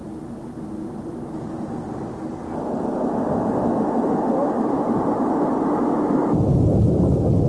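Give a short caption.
A train running, with a steady engine hum and rattle.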